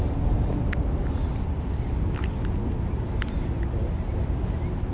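Outdoor ambience at the water's edge: a steady low rumble of wind on the microphone, with a few short sharp clicks about one, two and a half, and three and a half seconds in.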